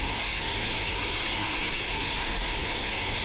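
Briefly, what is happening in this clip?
Sport ATV engine running under load, its pitch rising and falling again and again as the throttle is worked, heard from the rider's helmet.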